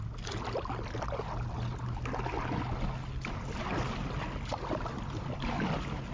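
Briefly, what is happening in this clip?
Kayak paddle strokes in water, with a steady low hum throughout.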